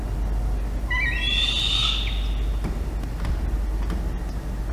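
Peregrine falcon giving a single call about a second long, starting about a second in.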